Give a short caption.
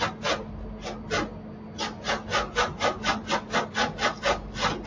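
Zucchini being grated by hand on a grater.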